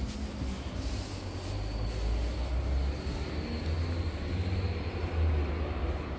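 Wind buffeting an outdoor phone microphone: an uneven low rumble that swells and dips.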